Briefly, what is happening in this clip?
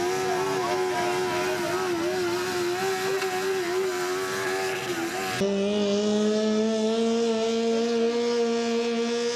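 Garden-modified pulling tractor engine running at high, steady revs under full load while it drags the weight sled.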